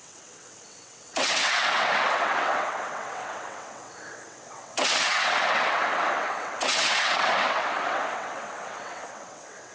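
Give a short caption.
Gunshots from several firearms, each a sharp crack with a long echoing tail.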